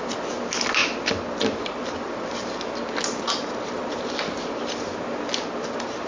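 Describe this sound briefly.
Clear jelly slime packed with miniature fake candies being squeezed and pressed by hand, giving irregular crunchy crackles and clicks, with a few louder pops, over a faint steady hiss.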